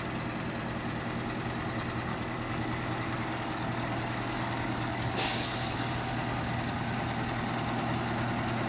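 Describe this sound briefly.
The 8V92T Detroit Diesel two-stroke V8 of a 1995 E-One Titan 4x4 crash truck idling steadily, slowly growing a little louder.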